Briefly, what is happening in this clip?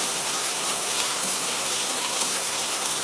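Steady, even hiss of water, like rain falling on the river's surface, with no separate splashes standing out.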